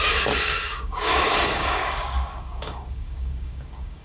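A person's faint breath in and out: a short hissing intake, then a longer sigh lasting about two seconds.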